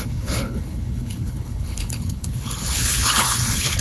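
Scissors cutting through printer paper: a few faint snips in the first couple of seconds, then soft paper rustling as the cut pieces are handled.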